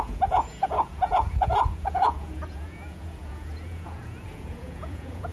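Chukar partridge calling a rapid series of clucking notes, about three to four a second, which stop about two seconds in.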